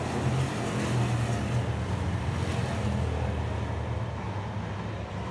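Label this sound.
race car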